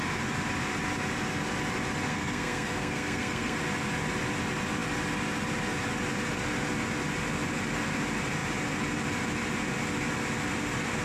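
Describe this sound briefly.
CO2 laser cutting and marking machine running as it works a sheet of two-colour PU.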